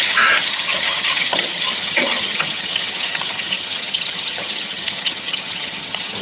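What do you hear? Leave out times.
Sliced onions sizzling and crackling in hot oil in a pan.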